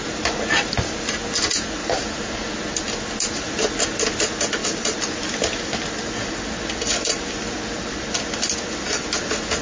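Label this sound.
hard-drive enclosure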